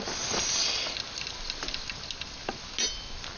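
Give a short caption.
Meat sizzling on a grill grate over a wood campfire, with frequent sharp pops and crackles and a few louder clicks.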